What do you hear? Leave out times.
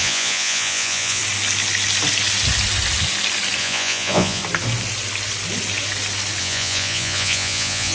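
Food sizzling steadily in hot dishes just out of a wood-fired oven.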